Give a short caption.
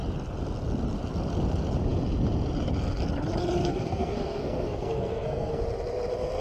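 Traxxas M41 Widebody RC boat's brushless electric motor running out on the water.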